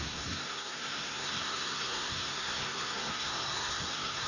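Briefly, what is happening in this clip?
Vertical band sawmill blade cutting lengthwise through a large pine beam on the log carriage: a steady, loud sawing noise over the machine's running hum.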